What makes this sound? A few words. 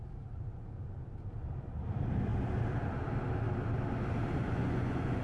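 car blower fan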